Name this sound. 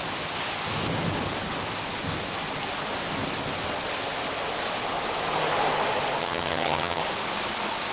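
thunder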